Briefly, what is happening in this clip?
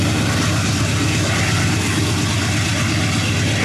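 Diesel freight locomotives running with a loud, steady engine drone.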